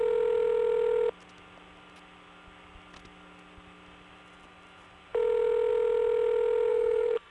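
Telephone ringback tone heard by the caller over a phone line: two rings about four seconds apart, with line hiss in between, before the answering machine picks up.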